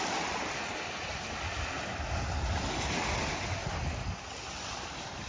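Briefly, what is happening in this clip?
Small sea waves washing onto a rocky shore.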